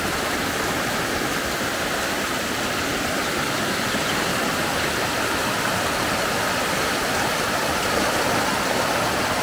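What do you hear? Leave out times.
Shallow mountain stream rushing over rocks and stones, a steady hiss of running water.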